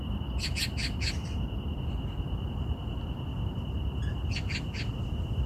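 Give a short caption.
Birds and insects calling outdoors.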